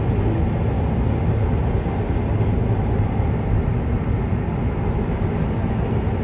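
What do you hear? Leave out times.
Steady road and tyre noise inside a Tesla electric car's cabin at highway speed, mostly a low rumble.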